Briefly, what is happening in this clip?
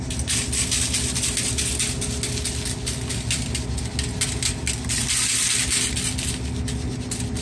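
Dry barbecue rub shaken from a shaker container onto a rack of ribs on aluminium foil: a few short bursts of rustling as the granules fall.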